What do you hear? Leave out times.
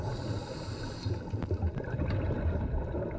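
Scuba diver breathing through a regulator underwater.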